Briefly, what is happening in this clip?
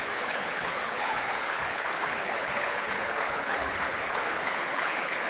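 Steady applause from players and spectators clapping their hands.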